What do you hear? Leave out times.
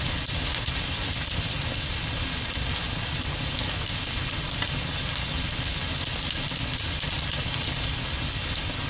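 Seasoning oil smoking on the hot steel top of a four-burner gas griddle, crackling with scattered sharp pops over a steady low rumble.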